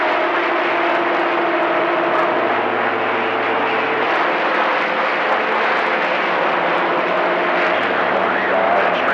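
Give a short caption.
CB radio receiver on channel 28 picking up skip between transmissions.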